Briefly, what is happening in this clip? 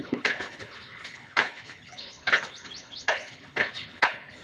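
Dry coconuts being tossed by hand into woven bamboo baskets and knocking against each other.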